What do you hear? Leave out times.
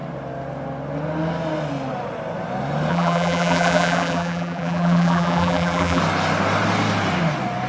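Piranha 5 8x8 infantry fighting vehicle's diesel engine driving off, its revs rising and dropping several times.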